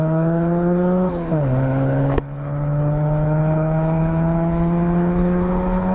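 Exhaust of a 125 cc two-cylinder chopper under way, its revs climbing steadily. About a second and a half in the revs drop for a gear change, there is a sharp click at about two and a half seconds, and then the revs climb again in the next gear.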